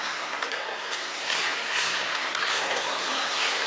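Ice hockey play: skates scraping on the ice with scattered sharp clicks and taps of sticks and puck.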